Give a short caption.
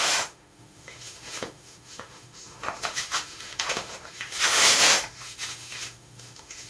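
A sheet of paper being folded and crumpled by hand: irregular bursts of crinkling and rustling.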